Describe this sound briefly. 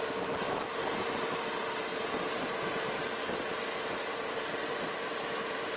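Kubota ER587 rice combine harvester running.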